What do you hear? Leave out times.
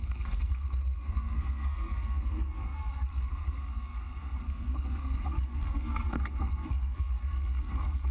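Jeep Wrangler JK driving slowly along a wet, muddy off-road trail: a steady, heavy low rumble of engine and drivetrain, heard from a camera mounted on the Jeep.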